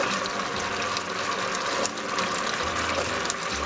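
Thick chilli paneer gravy sizzling and bubbling in a hot non-stick pan, a steady dense crackle, with a silicone spatula stirring through it.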